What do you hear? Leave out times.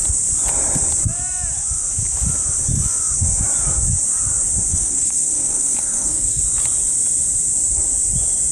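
Steady high-pitched drone of insects in summer, with scattered bird chirps.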